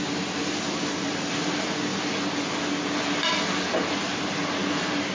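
Spaghetti and cherry tomatoes sizzling in a frying pan as they are tossed with a wooden spoon and metal tongs, with a sharp knock of a utensil against the pan about three and a half seconds in.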